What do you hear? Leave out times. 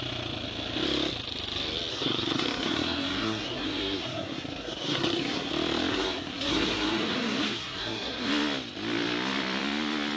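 Dirt bike engine heard from on board at low trail speed, its revs rising and falling again and again as the throttle is worked, with scattered knocks from the bike clattering over the rough ground.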